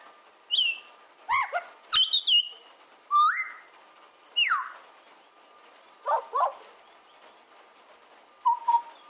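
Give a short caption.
Australian magpie singing close up: a long, varied warble of fluting notes, pitch slides and short rattling trills, broken by brief pauses.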